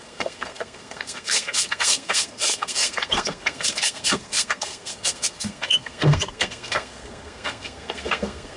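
A straw broom sweeping a concrete floor: quick scratchy swishes of the bristles, stroke after stroke, with one heavier thump about two-thirds of the way through.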